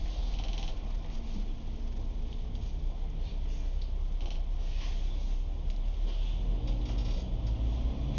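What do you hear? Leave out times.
Volvo B9TL double-decker bus running with a steady low rumble.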